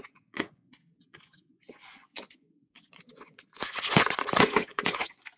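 Light ticks and rustles of card handling, then a hockey card pack's wrapper torn open a little under four seconds in, crinkling loudly for about a second and a half.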